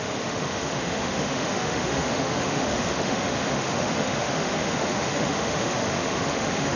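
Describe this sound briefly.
Water pouring over a low river weir, a loud steady rush.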